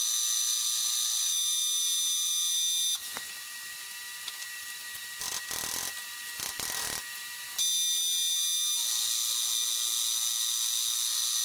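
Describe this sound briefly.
Vertical milling machine running with an end mill cutting a 6061 aluminum block.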